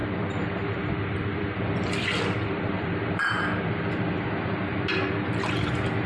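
Liquid gram-flour and yogurt kadhi batter in an aluminium pot, over a steady background hum. A few short knocks sound against the metal pot, the loudest a ringing clank about halfway through. Near the end, water is poured into the batter.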